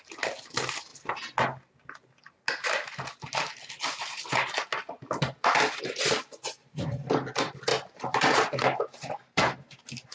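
Hands opening a cardboard box of Upper Deck SPx hockey cards: irregular rustling, sliding and tearing of cardboard and packs.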